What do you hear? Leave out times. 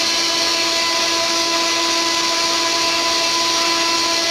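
Mini CNC router spindle running steadily with a high whine as a 4 mm wood-router bit mills a relief carving into a wooden board.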